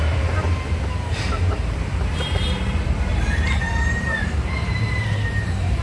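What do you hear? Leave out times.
A flock of feather-footed bantam chickens clucking and calling.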